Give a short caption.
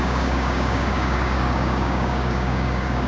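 Street traffic.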